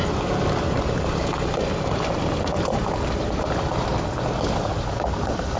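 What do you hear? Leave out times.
The 1.8 MIVEC four-cylinder engine of a 2015 Mitsubishi ASX idling as a steady low rumble, with wind buffeting the microphone and scattered short crackles.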